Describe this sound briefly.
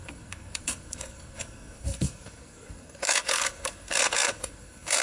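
Aluminium Rubik's Cube being handled. A few light clicks come as a piece is pressed back into place.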